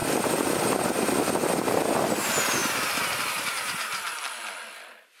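Cordless drill boring a pilot hole through wooden corner moulding so the screws won't split it. The motor runs with a steady high whine, then winds down with a falling whine from about halfway through until it stops near the end.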